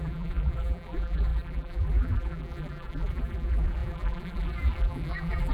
三信公園, Xitun Dist., Taichung City - walking in the Park
walking in the Park, Traffic sound, tennis court